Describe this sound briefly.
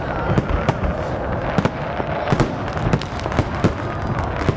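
Aerial firework shells bursting overhead in a rapid, irregular string of loud bangs.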